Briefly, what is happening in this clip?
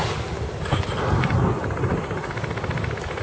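Wind buffeting the camera microphone as a steady low rumble.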